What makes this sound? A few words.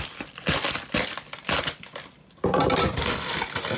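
plastic packaging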